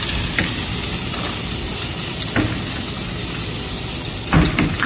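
Chorizo sausages sizzling in a frying pan, a steady hiss of hot fat. Near the end, a few sharp clacks of metal tongs against the plate as a sausage is lifted out.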